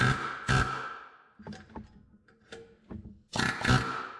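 A chisel being driven into a steel oil pan to punch a hole for an oil-return fitting, in sharp metallic strikes that each ring off. A quicker group of strikes comes at the start, lighter taps follow in the middle, and two more hard strikes come near the end.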